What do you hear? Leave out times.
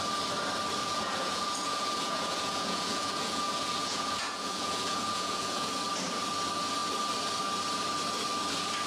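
Electric grouting equipment running steadily, its motor giving a constant high whine over an even mechanical noise.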